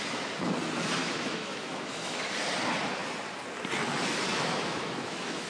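Ice hockey goalie's skate blades and leg pads scraping and sliding on rink ice: a run of hissing swishes as the goalie drops into the butterfly and pushes back up to stance.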